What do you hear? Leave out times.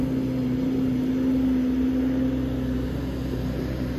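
Large backhoe's diesel engine running steadily with an even hum.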